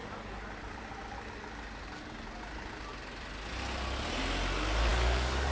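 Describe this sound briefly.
A light box truck driving past close by.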